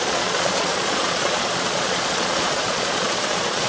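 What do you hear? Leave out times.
Rushing water of a small waterfall splashing over rocks, a steady, even hiss.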